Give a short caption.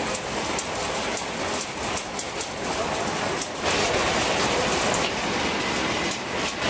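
Circular sawmill driven by a 1917 Case steam engine, running: a dense, steady clatter and rush from the saw blade and log carriage, with frequent sharp knocks.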